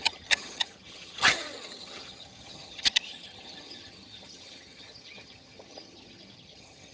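A lure being cast with a baitcasting fishing reel: a few sharp clicks, then a swish and a falling whir of the spinning spool about one and a half seconds in, and two quick clicks near three seconds. After that there is only a low, steady outdoor background.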